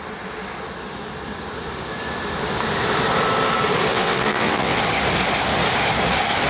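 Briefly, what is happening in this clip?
First Capital Connect electric multiple unit approaching and running along the platform.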